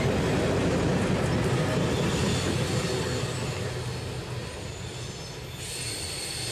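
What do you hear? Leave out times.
Freight cars of a mixed freight train rolling past, their wheels rumbling on the rails.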